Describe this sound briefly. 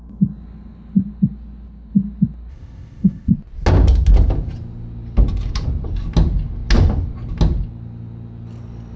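Muffled knocking on a door, mostly in pairs of knocks.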